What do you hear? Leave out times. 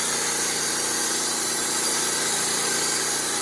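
Wood-Mizer LT15 portable band sawmill running steadily, its engine and band blade at speed as the head starts its cut into a cherry log.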